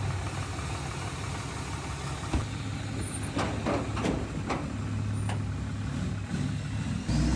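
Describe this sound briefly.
Lifted Ram dually pickup's engine running.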